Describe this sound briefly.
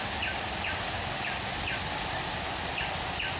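Tropical forest ambience.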